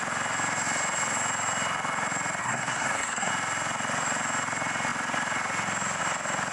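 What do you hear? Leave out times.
AW159 Wildcat helicopters running with rotors turning: a steady high turbine whine over the even beat of the main rotor.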